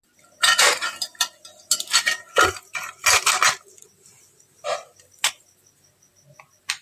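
Small plastic and metal parts of an opened hair dryer clicking and rattling as they are handled, in irregular short clicks. A louder scuffing burst about three seconds in comes from a sleeve brushing over the microphone.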